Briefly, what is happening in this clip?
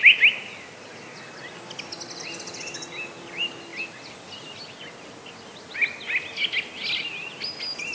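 Woodland songbirds singing on and off, with chirps and trilling phrases.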